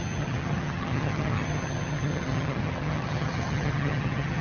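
Steady road-traffic noise: a low hum under an even hiss.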